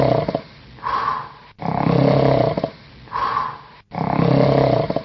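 Loud snoring of the sleeping wolf: a long snore on each in-breath followed by a shorter, higher breath out, repeating about every two seconds, nearly three times.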